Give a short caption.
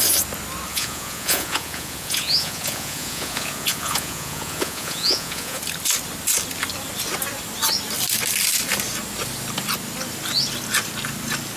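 Eating sounds: chewing and crunching with sharp clicks scattered throughout, alongside short rising bird chirps now and then.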